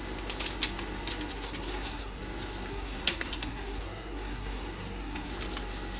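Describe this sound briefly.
Interior of a Skoda trolleybus: a steady electric hum with a low drone and a faint high whine, broken by scattered sharp clicks and rattles from the body and fittings.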